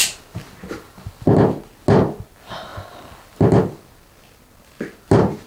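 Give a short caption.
Slow, creeping footsteps on a hard floor.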